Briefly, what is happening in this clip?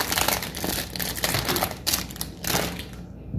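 Thin clear plastic wrapper on a set of Pokémon trading cards crinkling as it is handled and pulled open.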